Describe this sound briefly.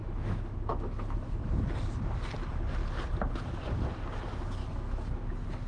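Fishing boat's engine running steadily at sea, a constant low hum, with wind buffeting the microphone and a few short knocks on deck.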